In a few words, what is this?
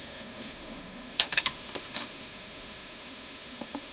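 frying batter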